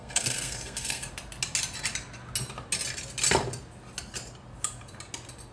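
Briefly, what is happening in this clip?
Aluminium craft wire being bent and wrapped by hand into a small loop, with irregular light clicks, scrapes and rustles as the metal wire rubs and taps against itself.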